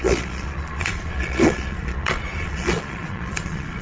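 A short rope swung around the torso in a rhythmic twisting warm-up, slapping against the body about every second and a quarter, with softer, duller swishes in between.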